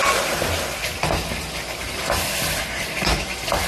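Pork and chili-paste sauce sizzling in a frying pan over high heat while wooden spatulas stir it, knocking against the pan about five times.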